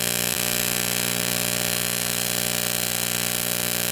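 AC TIG welding arc on aluminum, buzzing steadily with an even hum; the machine is set to a 50/50 AC balance with a standard 60 Hz sine wave.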